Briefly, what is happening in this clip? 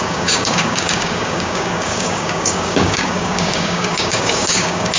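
Scissors snipping butcher's twine and small metal clicks from handling a rotisserie spit, a dozen or so scattered short snips and clicks. A faint steady low hum runs underneath.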